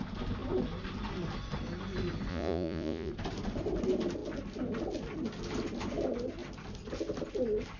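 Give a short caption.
A flock of racing pigeons cooing continuously, many voices overlapping, with scattered sharp clicks of beaks pecking grain off the floor.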